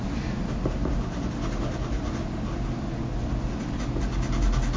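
Coloured pencil scratching softly across paper in rapid, short shading strokes, with the strokes coming thickest in the second half.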